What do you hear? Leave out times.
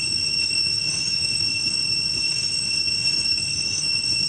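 Steady, high-pitched insect drone, unchanging throughout, over a low background hum.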